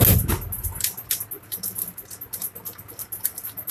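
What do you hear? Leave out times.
Hands fitting plastic switch modules and wires into a plastic switch board.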